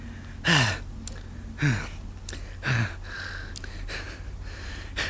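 A man's voice: three short breathy exhales about a second apart, each falling in pitch, followed by quieter breathing.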